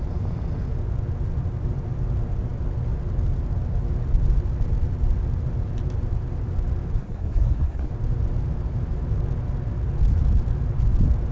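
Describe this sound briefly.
Steady low rumble with a constant machinery hum running through it, broken by a few brief bumps.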